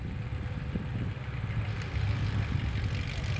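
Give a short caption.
Diesel engine of a John Deere 120C LC excavator running steadily under load.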